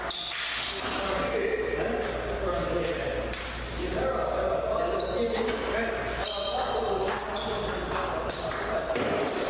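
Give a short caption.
Table tennis being played: a ping-pong ball clicking off the paddles and table in short hits, with people talking in the background throughout.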